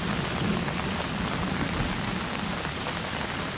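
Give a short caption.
Steady rain falling on the leaves of an apple tree, an even hiss of drops.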